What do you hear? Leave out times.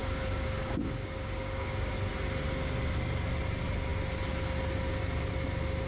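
Steady mechanical background hum over a low rumble.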